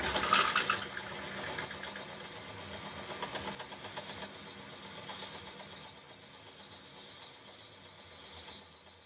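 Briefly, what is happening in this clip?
Drill press boring into steel channel iron.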